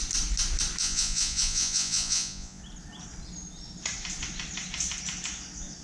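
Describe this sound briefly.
Footsteps crunching through dry leaf litter and twigs in woodland.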